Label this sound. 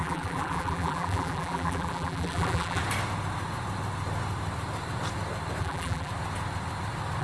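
car engine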